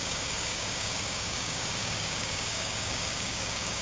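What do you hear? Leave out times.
Water pouring over a dam as a waterfall: a steady, unbroken rush.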